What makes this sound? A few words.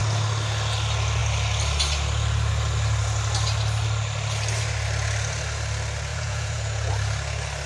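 engine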